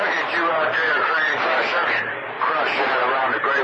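Operators' voices coming through a CB radio receiver on channel 28, picked up as long-distance skip. The talk sits over a steady layer of band noise.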